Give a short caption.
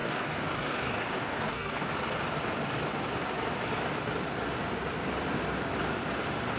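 Small wheel loader's engine running steadily as it lifts its bucket over a feed hopper.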